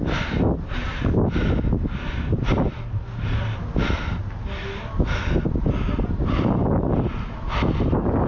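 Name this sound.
footsteps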